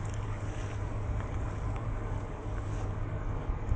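Steady low rumble and hiss of wind buffeting the microphone, with a distant electric train approaching along the line.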